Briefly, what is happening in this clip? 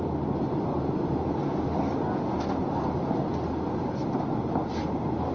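Inside a Class 142 Pacer diesel multiple unit moving slowly: a steady low rumble from the diesel engine and the wheels on the rails, with a few sharp clicks.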